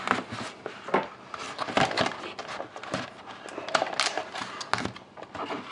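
Hands opening a cardboard box of trading cards: irregular scraping, tapping and crinkling of the box and its packaging.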